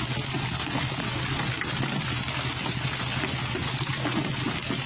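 Fishing boat's engine droning steadily under a constant rush and splash of water along the hull.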